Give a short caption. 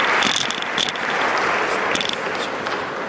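Audience applauding.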